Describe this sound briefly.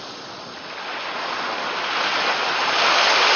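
Small surf breaking and washing up a sandy beach.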